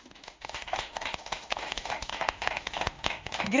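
A group of people applauding, with many hands clapping that pick up about half a second in. A woman's voice starts speaking near the end.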